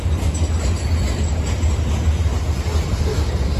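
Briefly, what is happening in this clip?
Freight train of coal hopper cars rolling past: a steady rumble of steel wheels on rail.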